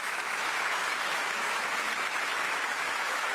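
A large audience applauding, a dense steady clapping that holds at one level.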